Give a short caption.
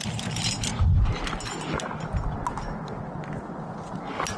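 Metal climbing gear clicking and clinking.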